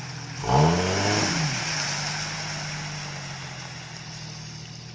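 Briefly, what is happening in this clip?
Jeep Cherokee XJ engine revving hard in a run of about eight bursts, each rising and falling in pitch, as it drives through deep mud and water in two-wheel drive.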